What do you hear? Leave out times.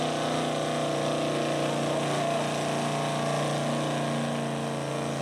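GMC pickup truck's engine running flat out under heavy load as it drags a truck-pull sled, holding a steady high drone.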